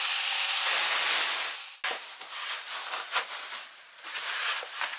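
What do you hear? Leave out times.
Clicks and knocks of handling.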